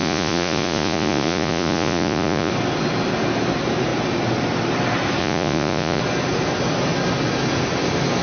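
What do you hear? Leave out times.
Makino V22 vertical machining center running with its spindle spinning at high speed, around 40,000 RPM: a steady, even whir that holds constant throughout.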